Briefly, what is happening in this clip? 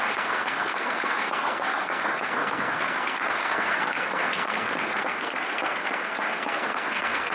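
Large audience applauding.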